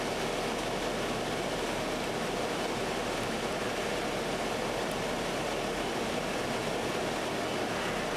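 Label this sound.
explosion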